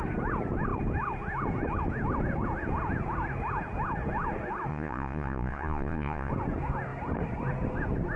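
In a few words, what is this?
siren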